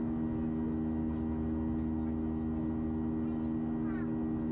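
Boeing 737 jet engines heard inside the passenger cabin in flight: a loud, steady drone with an unchanging multi-tone hum.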